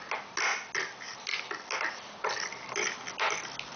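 Two metal forks tapping and scraping on a plastic high chair tray, a run of irregular sharp clicks at about two a second.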